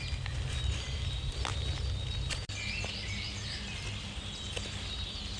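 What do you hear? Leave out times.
Knife blade scraping at charred fungus, with sharp, irregular clicks and scratches as the burnt material is picked out. Small birds chirp in the background over a low, steady outdoor rumble.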